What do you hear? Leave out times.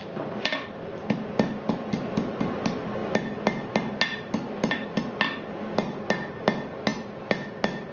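Hand forging hammer striking a red-hot iron rod on the steel anvil.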